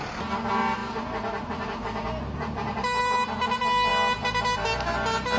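Lorries driving past with a low engine rumble, and a truck horn sounding one steady note for about two seconds, starting about two and a half seconds in.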